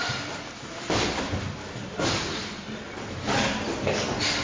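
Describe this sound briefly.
Boxing gloves landing punches during sparring.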